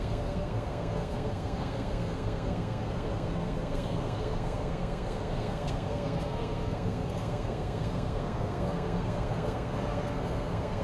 Taoyuan Station, Taoyuan City 桃園區 - At the train station platform
At the train station platform, The train arrives, Into the train compartment, next to the air conditioning noise